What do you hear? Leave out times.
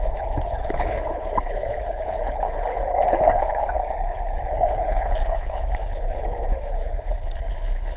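Muffled water sound heard through a GoPro's waterproof housing held underwater.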